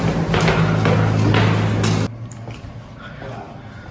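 Footsteps climbing a stairwell, about two steps a second, over a steady low hum. Both stop abruptly about two seconds in, leaving quiet room tone.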